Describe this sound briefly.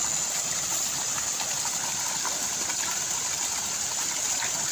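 Water trickling and flowing steadily along a shallow muddy rice-paddy ditch.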